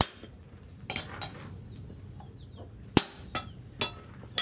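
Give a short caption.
Hand hammer striking an axe head held in tongs on a cylindrical steel post anvil, metal on metal with a short ring after each blow.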